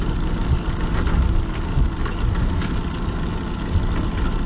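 Boat motor running steadily at low trolling speed: an even, low drone.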